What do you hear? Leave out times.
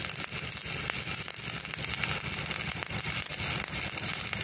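Stick (shielded metal arc) welding: the electrode's arc crackling and sizzling steadily as a joint on a boat's propeller shaft fitting is welded in fixed pipe (5G) position, with a steady low hum underneath.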